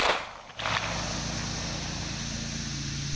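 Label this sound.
pistol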